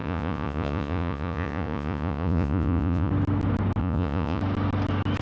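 Steady drone of road traffic, a low engine hum that holds throughout.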